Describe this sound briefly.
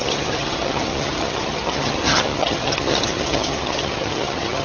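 Dog eating from a wooden bowl.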